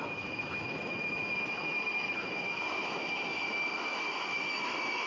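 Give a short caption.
Boeing 747-400 with four Pratt & Whitney PW4056 turbofans climbing out after takeoff: a loud, steady jet roar with a high whine that slowly falls in pitch.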